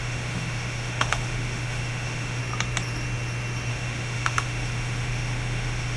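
Computer mouse clicking: four pairs of short clicks about a second and a half apart, over a low steady hum.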